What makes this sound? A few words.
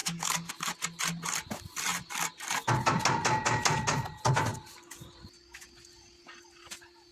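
trowel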